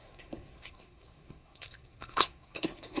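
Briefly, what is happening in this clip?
A person eating rice and curry by hand, with soft chewing and wet mouth clicks.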